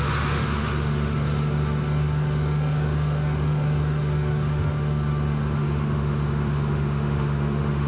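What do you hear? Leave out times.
Ford-powered Bandit wood chipper running at full throttle and chipping brush, with a steady engine note and the hiss of chips blowing out.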